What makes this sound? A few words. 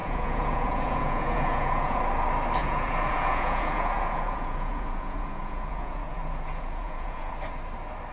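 car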